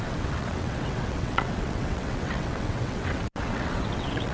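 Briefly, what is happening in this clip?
Steady faint outdoor background hiss with a few short, faint high chirps from small birds.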